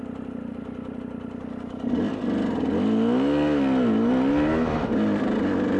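Dirt bike engine running at low revs, then about two seconds in it gets louder and revs up and down as the bike accelerates up a climbing dirt road, settling at a higher steady pitch near the end.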